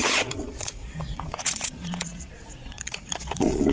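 A cordless drill runs in a short burst at the start, driving a screw that draws down the spring-loaded brake assembly of a Maytag washer transmission. After that come faint scattered clicks of the drill and parts being handled.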